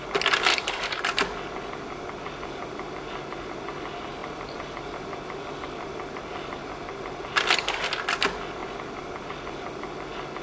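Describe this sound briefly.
Slide projector running with a steady fan hum.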